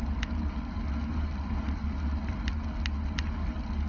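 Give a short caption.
Wind rushing over a GoPro mounted on a road bike moving at about 35–40 km/h, heard as a steady heavy low rumble, with road and tyre noise and scattered small clicks and rattles.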